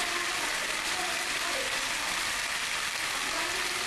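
Steady, soft sizzling of a spice paste frying in mustard oil around pieces of potato and raw banana in a non-stick pan. The masala has cooked down to the point where the oil separates from it.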